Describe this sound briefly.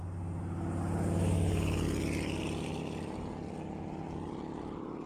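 An engine passing by.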